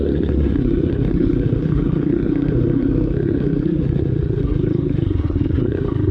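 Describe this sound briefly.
Dirt bike engine running steadily at trail-riding speed, its note rising and falling a little with the throttle.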